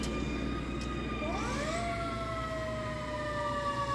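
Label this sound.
fire truck siren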